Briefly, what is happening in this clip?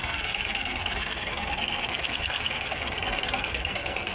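Outdoor city street ambience with traffic.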